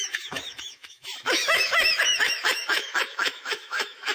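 A person laughing in a run of short, high-pitched giggles, about four a second, louder from about one and a half seconds in and trailing off near the end.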